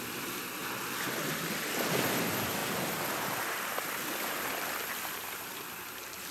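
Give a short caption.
Ocean surf.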